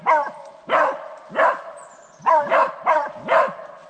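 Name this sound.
dog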